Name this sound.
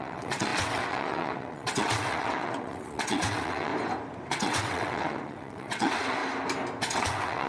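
pile driver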